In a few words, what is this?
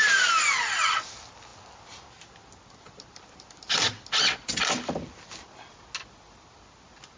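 power tool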